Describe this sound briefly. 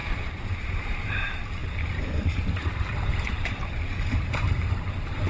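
Water slapping and splashing against a paddled kayak heading into a headwind through light chop, with a low, steady wind rumble on the microphone and a faint knock now and then.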